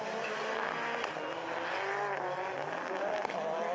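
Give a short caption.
Several rallycross cars racing past, their engines revving up and down through gear changes, with a few sharp cracks.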